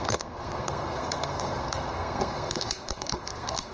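Sharp clicks and knocks right at the microphone as a cat brushes against the camera: one about a third of a second in, then a quick run of them near the end.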